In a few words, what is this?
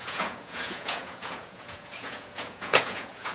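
rooster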